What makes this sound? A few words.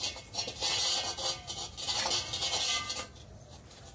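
dishes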